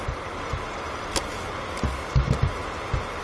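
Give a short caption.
Scattered computer keyboard and mouse clicks over a steady microphone hiss.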